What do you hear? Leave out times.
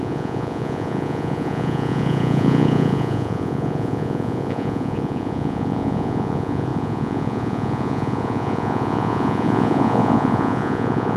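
Steady outdoor background noise with road traffic passing.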